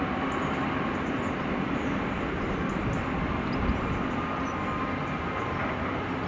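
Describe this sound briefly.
Freight train hauled by a DB Cargo Class 66 diesel locomotive passing at a distance: a steady rumble of its covered wagons rolling along the track, with a faint whine that comes and goes.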